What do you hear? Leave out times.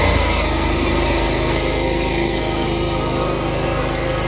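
Engine of an Ariens Mammoth snow-plowing machine running steadily while its blade pushes heavy wet snow.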